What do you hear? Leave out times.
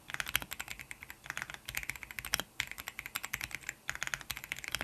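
Fast, continuous typing on a Royal Kludge R75 mechanical keyboard fitted with lubed RK Brown tactile switches: a dense, steady stream of key clacks.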